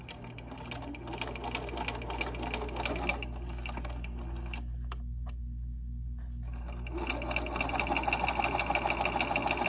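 Domestic sewing machine stitching a quarter-inch seam through layered quilting cotton, its motor humming under rapid needle clicks. The stitching eases off briefly about four and a half seconds in, then runs on louder for the last few seconds.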